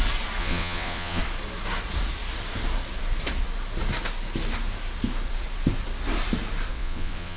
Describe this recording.
inside a store for professional art material - walk thru the shelves, soundmap nrw - social ambiences and topographic field recordings